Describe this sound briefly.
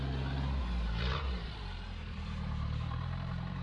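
Modified Toyota Hilux 4x4 engine working under load as it crawls up a rutted dirt climb.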